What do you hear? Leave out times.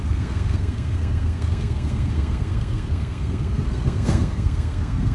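Diesel engine of a sugarcane-laden Mitsubishi Fuso truck running at low speed as it manoeuvres, a steady low rumble. Three short, sharp sounds cut through it.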